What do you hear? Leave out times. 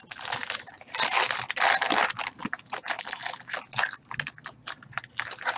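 Foil wrapper of a pack of baseball cards crinkling and tearing as it is opened by hand, in repeated bursts with short pauses between them.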